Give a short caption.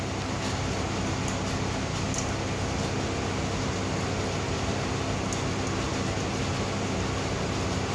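Steady machine hum and hiss, like a running appliance motor, with a few faint short clicks on top.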